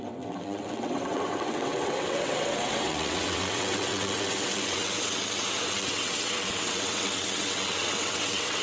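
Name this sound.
belt grinder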